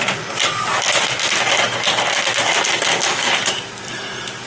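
No. 2 Phillips screwdriver turning a screw out of the machine's sheet-metal fan box: a quick, irregular run of small metallic clicks and scrapes that stops about three and a half seconds in.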